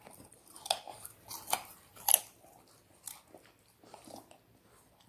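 A chow chow puppy chewing raw carrot: a few faint, separate crunches about a second apart, the loudest about two seconds in.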